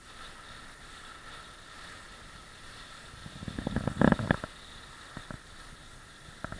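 Dog sled running over a packed snow trail: a low, faint sliding noise, with a short cluster of knocks and rattles about three and a half seconds in and a few more single knocks near the end.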